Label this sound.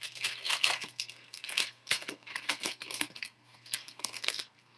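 card wrapper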